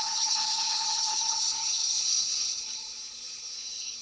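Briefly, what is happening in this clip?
Small metal lathe boring a part.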